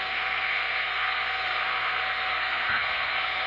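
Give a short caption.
Small metallic clicks and taps from hands on a milling set-up, a forming tool and brass gear blank on a dividing head, as the tool, which has been working loose, is checked.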